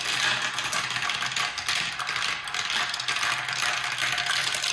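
Glass marbles rattling down a plastic marble-run track and clacking onto a glass jar full of marbles: a steady, dense stream of clicks and clatter.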